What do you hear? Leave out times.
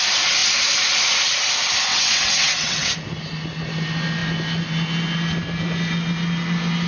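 English Electric Lightning's Rolls-Royce Avon turbojet starting.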